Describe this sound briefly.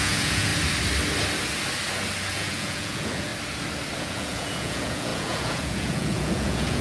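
Automatic tunnel car wash.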